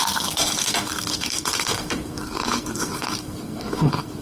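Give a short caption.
Biting into a crispy deep-fried pork pinaputok.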